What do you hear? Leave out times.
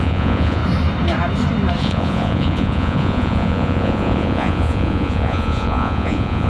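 Metro train heard from inside the carriage, running steadily over the rails with a constant low rumble.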